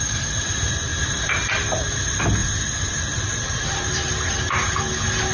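Low steady kitchen background rumble, broken by a few light clicks and knocks of kitchen utensils as the glass bowl and spatula are handled around a wok of oil with curry powder in it.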